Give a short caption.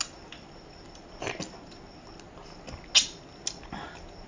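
Mouth sounds of people eating ripe mango by hand, biting and sucking the flesh off the skin.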